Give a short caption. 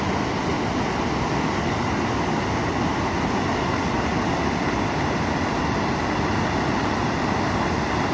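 Floodwater rushing over a concrete dam spillway: a steady, unbroken rush of churning white water.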